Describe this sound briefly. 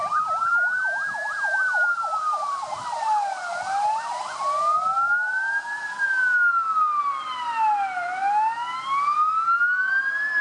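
Sirens of two MAN fire engines heading out on an emergency call.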